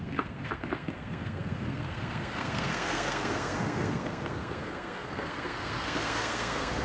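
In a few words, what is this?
car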